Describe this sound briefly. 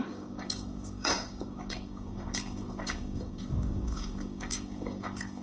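A person eating jollof rice with a metal spoon.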